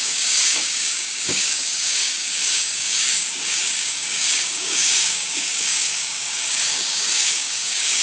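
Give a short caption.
Iwata Eclipse airbrush running on about 80 PSI, spraying paint in a high hiss that swells and fades with each pen stroke of the lettering.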